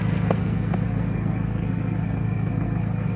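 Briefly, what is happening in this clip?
Car engine idling steadily, heard from inside the cabin.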